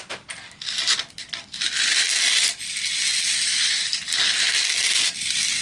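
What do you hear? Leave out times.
A wood chisel clamped in a roller honing guide, its bevel scraped across sandpaper to sharpen it. It starts with a few short scratches and clicks.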